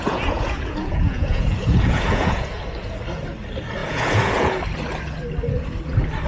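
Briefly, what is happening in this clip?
Small sea waves lapping and washing at the water's edge.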